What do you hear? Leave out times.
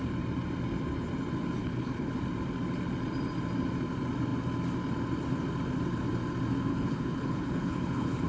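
A fire engine's siren wails over its engine as the engine approaches.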